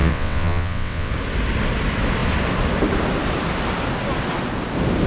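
Wind buffeting the microphone in a steady low rumble, over the hiss of surf washing onto the beach.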